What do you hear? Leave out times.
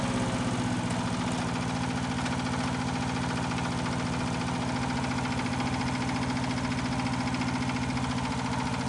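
Yanmar 9-horsepower diesel engine of a YC90-G walk-behind tractor running steadily.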